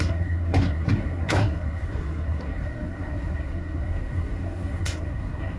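Handling of a flat iron being worked through a mannequin's hair: a few short clicks and knocks about a half to one and a half seconds in, the first the loudest, and one more near the end, over a low steady hum.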